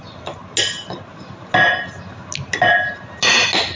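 A metal spoon clinking and scraping against a small clear container while it stirs cooking oil into cornstarch to make a thick paste. There are about five sharp clinks, roughly a second apart.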